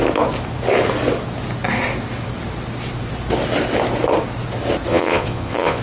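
Hairbrush drawn down through long hair in a series of short brushing strokes, several in quick succession, a pause about two seconds in, then more strokes.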